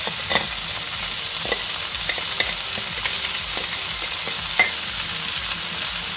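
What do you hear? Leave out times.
Onion, green pods and just-added frozen green peas sizzling in oil in a frying pan. A slotted spatula stirs them, scraping and knocking against the pan in clusters of sharp clicks.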